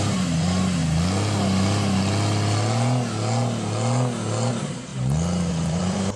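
Jeep Cherokee XJ's engine revving up and down in repeated pulses while its mud tyres spin in deep mud, the vehicle stuck. The sound drops off suddenly near the end.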